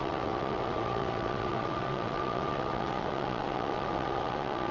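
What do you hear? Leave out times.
Cummins ISL9 inline-six diesel engine and Allison automatic transmission of a New Flyer Xcelsior XD40 bus, heard from inside the passenger cabin as the bus drives along. A steady low rumble runs under a whine whose pitch slowly rises and falls with road speed, with a couple of sharp clicks from the cabin.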